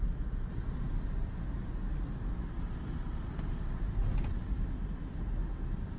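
Steady low road and engine rumble of a car moving at speed, heard from inside the cabin.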